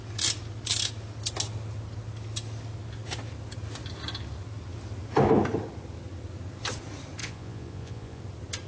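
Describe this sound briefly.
Hand tools on the oil pump bolts at the front of a 6.0 V8: quiet, scattered sharp metallic clicks and ticks, often in pairs.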